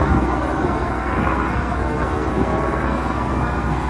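Steady low drone of a distant aircraft engine, with outdoor background noise.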